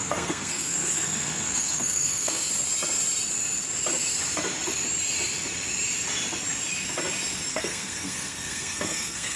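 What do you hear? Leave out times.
Tezgam Express passenger coaches rolling slowly past, wheels clicking over the rail joints.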